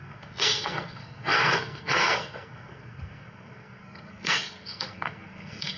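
Sharp hard-plastic clicks and short scraping from the yellow plastic clips being worked onto the rims of two stacked plastic pails: a click about half a second in, two brief scrapes, a louder click about two-thirds of the way through, then a few small ticks.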